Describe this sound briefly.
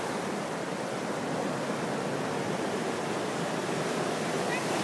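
Ocean surf breaking and washing up the beach: a steady rushing of waves.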